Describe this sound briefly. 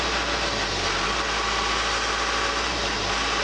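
Case skip loader's diesel engine running steadily, with a steady whine on top, while its hydraulics are cycled to move the rear box scraper.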